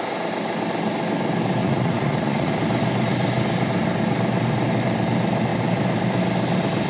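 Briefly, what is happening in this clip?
Fendt 5220 E combine harvester running as it harvests wheat: a steady drone of engine and threshing machinery.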